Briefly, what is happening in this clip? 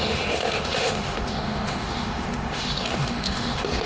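Close-up chewing and mouth sounds of a person eating waffle fries.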